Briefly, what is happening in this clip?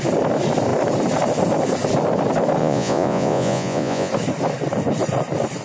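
Passenger train cars running at speed, heard from an open window: a steady loud rush of wheels on rail and air, with fine rapid clicking.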